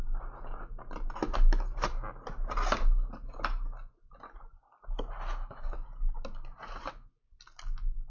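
Crinkling and clicking of packaging being handled, broken by two short pauses: a sealed box of trading cards being unwrapped and opened.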